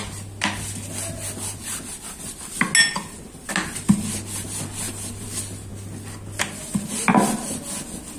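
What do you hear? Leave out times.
Wooden rolling pin rolling out methi paratha dough on a wooden board (chakla): a rubbing, rolling sound broken by several short, sharp wooden knocks as the pin and board tap together.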